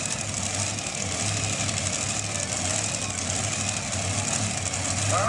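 Multi-engine modified pulling tractor idling at the starting line before its pull, a steady, unevenly pulsing engine rumble.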